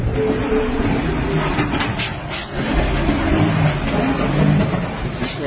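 People talking over the running engine and tyre noise of a heavy semi-truck as it manoeuvres a shipping-container trailer.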